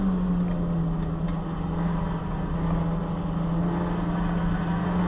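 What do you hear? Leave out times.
Subaru Vivio's 658 cc four-cylinder engine heard from inside the cabin, running hard at racing speed.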